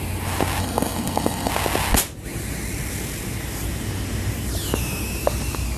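High-voltage arcing from a CRT monitor's flyback transformer lead held near the grounded metal chassis: a steady hiss with small crackling snaps, and one loud sharp crack about two seconds in. Near the end a faint high whine slides down in pitch and then holds steady.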